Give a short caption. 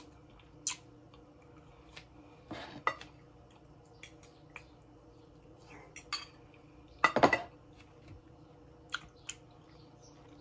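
A person eating baby back ribs close to the microphone: chewing and mouth clicks with occasional clinks of tableware.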